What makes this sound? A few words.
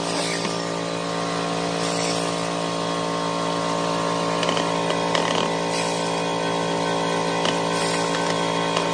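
power tool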